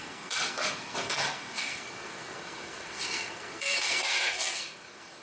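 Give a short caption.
Steel bowl clinking and knocking as a Lhasa Apso puppy eats from it, its muzzle bumping the bowl.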